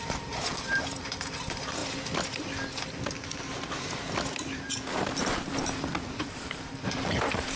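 Footsteps crunching through deep snow among bare brush, with scattered sharp snaps of twigs; the loudest crunches come near the end. A faint steady hum runs underneath.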